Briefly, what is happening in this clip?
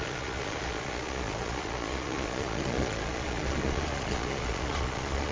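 Steady low rumble inside a moving Amtrak Downeaster passenger coach as it rolls along the track. A chord of held tones.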